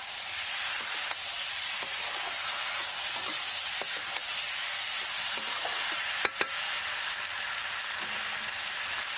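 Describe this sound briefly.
Chopped eggplant and tomato sizzling as they fry in oil in a metal wok, with a metal ladle scraping and clicking against the pan as they are stirred.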